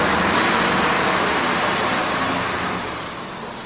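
A motor vehicle passing on the street, a loud rush of engine and road noise that fades steadily as it moves away.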